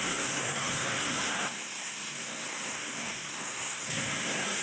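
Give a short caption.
MIG welding arc crackling and hissing steadily as a roll cage tube is welded, with slight shifts in the sound as the weld goes on.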